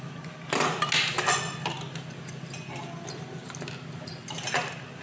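Light clinks and jingles of beads and bangles as hands work a beaded tassel on needle and thread, a few sharp ones clustered about a second in and another near the end. A steady low hum sits underneath.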